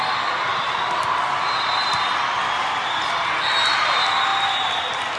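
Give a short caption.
Indoor volleyball hall ambience: many voices talking at once across a large echoing hall.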